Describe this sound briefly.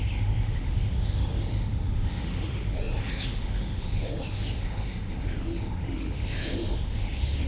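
Small birds chirping and calling intermittently over a steady low outdoor rumble.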